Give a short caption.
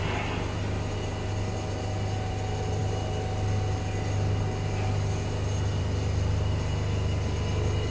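Richpeace computerized quilting machine running as its head stitches a quilt, a steady low mechanical hum.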